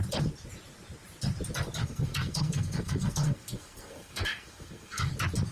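Computer keyboard being typed on: quick runs of key clicks, pausing for about a second near the start and again around three and a half seconds in.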